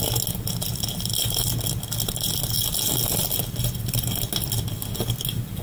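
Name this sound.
card pack wrapper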